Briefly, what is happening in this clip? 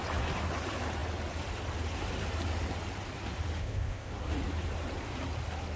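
Small sea waves washing against breakwater rocks, a steady hiss with a low steady hum underneath.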